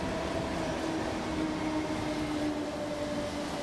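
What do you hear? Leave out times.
Deccan Queen express, hauled by a WCAM-3 electric locomotive, coming in along the platform: a steady rail rumble with a whine that slowly drops in pitch as the train slows.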